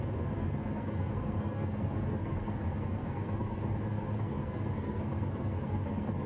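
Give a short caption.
Cummins ISL9 diesel engine of a NABI 416.15 transit bus, heard from inside the bus, running at a steady, unchanging speed with a low hum.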